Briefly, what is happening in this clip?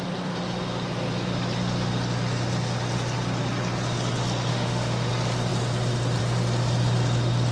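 Steady low machinery hum from a moored ship, typical of its diesel generator running at the quay.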